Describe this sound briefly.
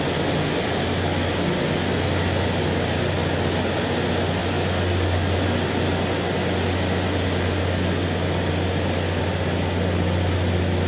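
Loram rail grinder passing: the grinding stones on the rail make a loud, steady grinding noise over a strong low hum.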